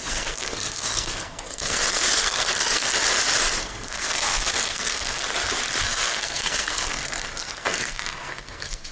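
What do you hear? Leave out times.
Paper wrapper of a Subway sandwich crinkling and rustling as it is opened.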